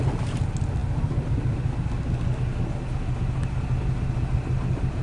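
Boat engine running steadily, a low even drone with no change in pace.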